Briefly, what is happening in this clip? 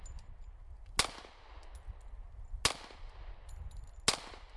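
Pistol fired in slow, steady succession.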